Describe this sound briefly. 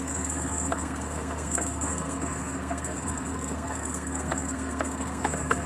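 Cab noise of a truck on the move: a steady low engine and road drone with light rattles and ticks.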